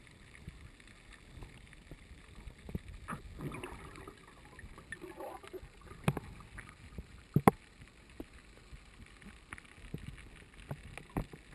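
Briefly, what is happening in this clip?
Muffled underwater sound through a GoPro's waterproof housing during a freedive.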